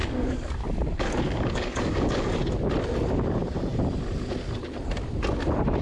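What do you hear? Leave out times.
Mountain bike riding fast down a dry dirt singletrack: a steady rushing of tyres on dirt and wind, with scattered clicks and rattles from the bike.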